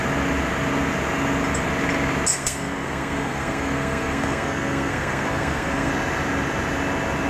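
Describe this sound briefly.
Diesel engine of a Sumitomo HA60C asphalt finisher running steadily as the paver crawls up onto a self-loader truck's tilted bed.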